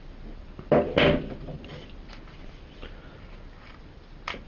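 Side cutters snipping off used copper desoldering wick: two sharp clicks about a third of a second apart, a little under a second in, with a few faint taps from tool handling.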